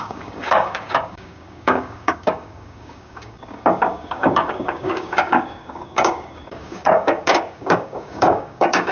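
Ratchet wrench clicking as it turns 12 mm bolts: a few scattered clicks, then from about four seconds in, runs of quick ticking strokes.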